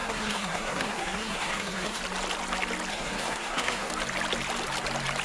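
Steady watery hiss sprinkled with many small crackling ticks, over low sustained tones that drop in pitch a little past three and a half seconds in.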